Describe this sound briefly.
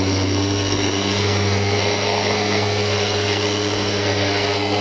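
Festool Rotex sander with its dust extraction hose attached, running steadily on hardwood with fine-grit abrasive.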